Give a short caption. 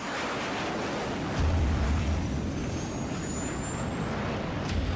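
Jet-engine spool-up sound: a turbine whine rising steadily in pitch over a swelling rush of noise.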